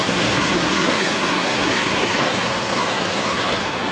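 Metro-North GE P32AC-DM diesel locomotive pulling away under power, a loud, steady engine drone that eases slightly toward the end.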